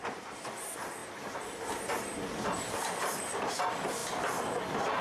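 A train running along the track, with a quick, uneven run of clacks.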